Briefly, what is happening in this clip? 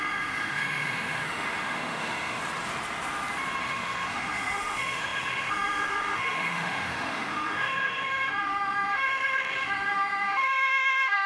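A Dutch fire engine's siren sounding as it drives away, with traffic and engine noise.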